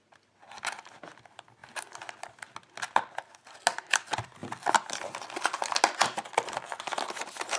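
Cardboard box and plastic blister packaging crinkling and rustling with many small clicks as it is pried open by hand. The sound starts about a second in.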